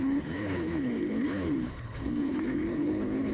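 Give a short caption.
2022 GasGas EC250 two-stroke enduro engine revving up and down again and again as the bike is ridden along a dirt trail, with a few short knocks and clatter from the bike.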